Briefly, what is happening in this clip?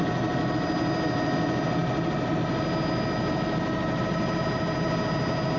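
Helicopter engine and rotor noise heard from inside the cabin: a steady drone with constant high whining tones.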